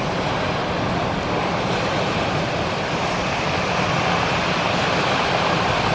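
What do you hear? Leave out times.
Strong wind buffeting the microphone over breaking surf: a steady rushing roar of rough sea with low wind rumble.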